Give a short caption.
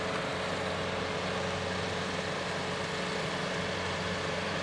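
Daedong tractor's diesel engine running steadily under load while it drives a rear rotary tiller through the soil, with a steady whine over the engine note.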